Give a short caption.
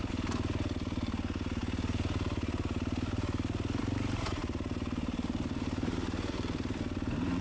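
Yamaha YZ250FX four-stroke single-cylinder dirt bike engine running under way.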